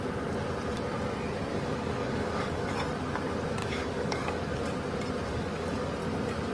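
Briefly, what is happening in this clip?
Metal ladle stirring thick moong dal and spinach in a steel pot, with a few sharp clinks of the ladle against the pot over a steady hiss.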